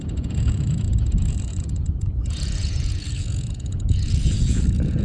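Daiwa Luvias 2500 spinning reel being wound to bring in a small hooked fish: a light mechanical whirring with fine clicks, clearer in the second half. Wind rumbles on the microphone throughout.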